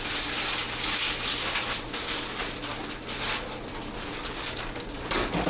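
Rice and flaked tuna and mackerel being stirred and scraped around a nonstick frying pan with a silicone spatula, a soft irregular patter of scrapes, then a couple of louder knocks near the end.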